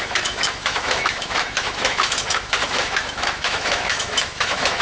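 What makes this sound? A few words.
textile machinery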